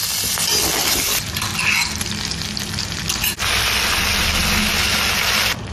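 Pork and mustard leaves sizzling as they fry in a pan, with a few light clicks of a utensil. The sizzle changes abruptly between short cuts and drops to a fainter hiss near the end.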